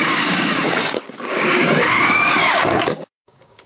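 Power drill spinning a long twist bit through the truck's plastic underbody shroud. The motor stops briefly about a second in and starts again. On the second run its pitch rises and then falls before it stops abruptly about three seconds in.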